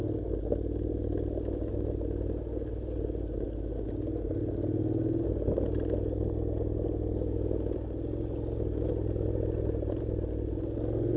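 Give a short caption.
Honda NC700 parallel-twin engine running while the motorcycle rides over a gravel dirt track. The engine note rises and falls with the throttle, with scattered clatter and knocks from stones and the bike's suspension.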